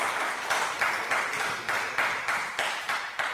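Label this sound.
applause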